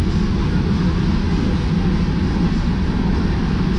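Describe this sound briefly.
A steady low rumble that holds an even level throughout, with no distinct events standing out.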